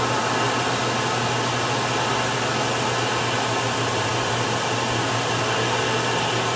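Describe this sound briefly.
Steady rushing noise of wind and surf picked up by an exposed clifftop nest camera's microphone, an even hiss with a steady low hum underneath.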